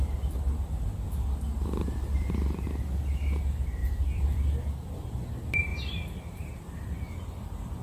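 British Shorthair cat purring with a steady low rumble that fades out about four and a half seconds in. Birds chirp now and then in the background, with one clear chirp about five seconds in.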